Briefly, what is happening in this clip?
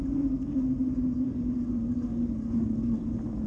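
Engine of a small motor vehicle being ridden, its note rising as it pulls away, holding steady while cruising.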